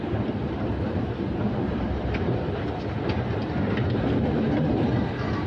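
Escalator running: a steady mechanical rumble from the moving steps and handrail, with scattered clicks.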